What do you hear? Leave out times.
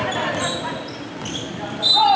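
Basketball game sounds in a gym: the ball bouncing on the hardwood floor, players' voices shouting in bursts that echo in the hall, and a couple of short high sneaker squeaks.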